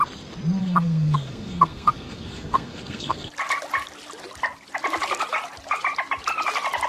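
Short high chirping notes over a few low rising-and-falling hoots, then, about three seconds in, a pod of dolphins underwater, whistling and buzzing with rapid click trains, their whistles falling in pitch.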